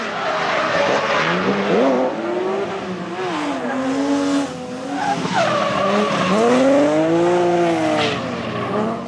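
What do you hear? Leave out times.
BMW drift cars' engines revving up and down hard through slides.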